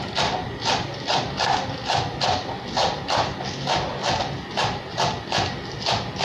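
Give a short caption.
Kitchen knife chopping spring onions on a plastic cutting board.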